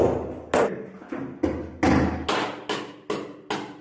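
Hammer blows on a plywood wall panel, about ten sharp strikes at two to three a second, each ringing on briefly in the bare room.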